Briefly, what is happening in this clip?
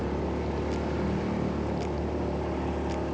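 Motorcycle engine running steadily while riding.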